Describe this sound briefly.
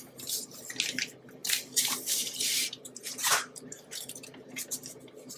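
Paper rustling and crinkling as a puff pastry sheet is unfolded and its paper interleaf strips are pulled away on parchment paper. It comes in short irregular rustles.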